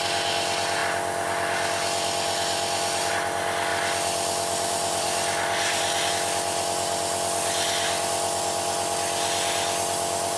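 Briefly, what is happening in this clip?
Small airbrush compressor running with a steady hum.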